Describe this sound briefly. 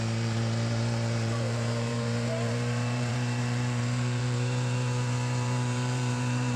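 Small gasoline engine of a power screed running fast and steady, over a background of general machinery noise.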